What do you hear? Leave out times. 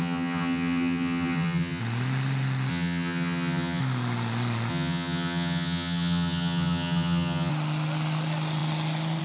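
A turbocharged International Harvester tractor's engine running hard under load as it pulls the sled.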